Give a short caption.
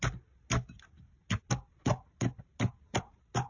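Hands squishing slime.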